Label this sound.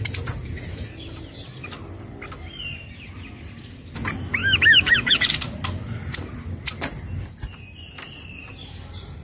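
babbler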